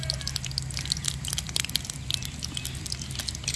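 Mustard seeds crackling in hot groundnut oil in a steel kadai: many sharp, irregular pops, several a second, over a steady low hum.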